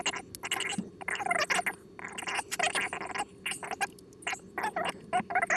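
Sharpie marker squeaking and scratching against paper in a quick series of short, squeaky strokes as lines are drawn.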